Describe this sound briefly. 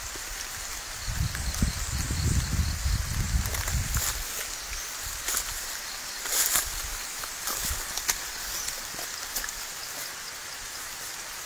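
Leafy undergrowth rustling, with a few sharp twig snaps, as someone pushes through dense brush.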